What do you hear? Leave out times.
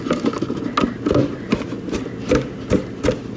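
Dirt and hair spilling out of a Shark vacuum's plastic dust cup onto a rug.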